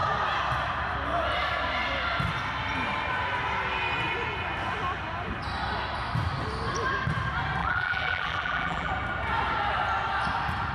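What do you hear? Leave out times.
Volleyball being played in a gymnasium: overlapping shouts and chatter of players and spectators, with several sharp smacks of the ball being hit.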